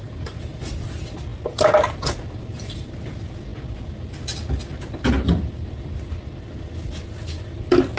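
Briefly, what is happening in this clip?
Refrigerator shelves, trays and containers being moved and set down: scattered knocks and clatter of plastic and glass.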